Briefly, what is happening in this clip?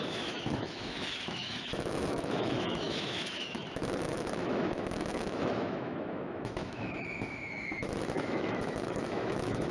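Mascletà barrage of firecrackers: a dense, unbroken rattle of loud bangs.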